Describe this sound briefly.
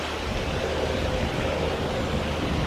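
Wind buffeting the microphone: a steady rushing noise with a heavy low rumble that grows slowly louder.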